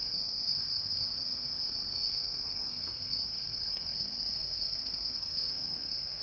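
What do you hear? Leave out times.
Steady high-pitched chirring of crickets.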